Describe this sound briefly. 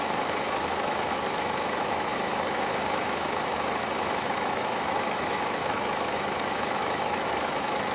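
Film projector running with a steady mechanical whir and rattle.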